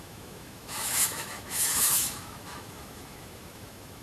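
Hands handling a cardboard Blu-ray box set, giving two short scraping rustles about one and two seconds in.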